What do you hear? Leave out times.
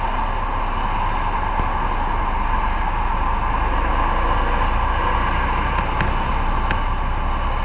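A motorcycle being ridden on the road.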